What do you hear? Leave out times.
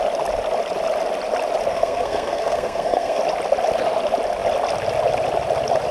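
River water rushing steadily over rocks, a constant even wash, with a few sharp clicks.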